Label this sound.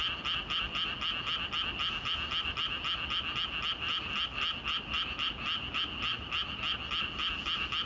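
frog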